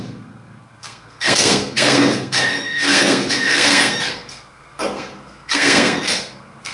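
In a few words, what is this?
cordless drill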